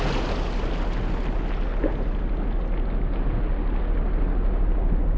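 Toyota Land Cruiser 80 Series fording a shallow creek at speed: a loud, steady rush of water thrown up by the tyres, over a low steady engine rumble. The spray reaches the camera near the end.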